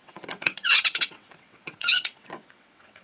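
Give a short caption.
Plastic noodle-press tool from a Bandai Cooking Puchi Food kit clicking and creaking as it is fitted and pressed down to push out dough.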